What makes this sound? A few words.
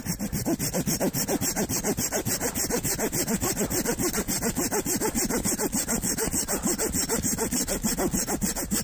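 hand saw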